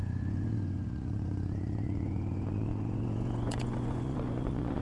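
Harley-Davidson Dyna Low Rider's air-cooled V-twin engine running while riding. Its pitch rises steadily over a couple of seconds as the bike speeds up, then holds.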